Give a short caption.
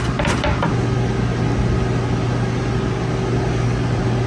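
A steady low mechanical hum with a faint even hiss, like a fan or appliance running in a small room.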